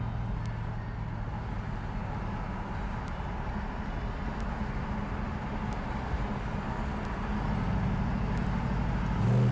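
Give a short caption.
1967 Dodge Coronet 500's V8 engine and exhaust running steadily as the car cruises, heard from inside the cabin over road noise.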